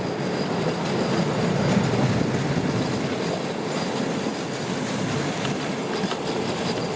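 Passenger coaches of a loco-hauled train rolling past and away, a steady noise of steel wheels running on the rails.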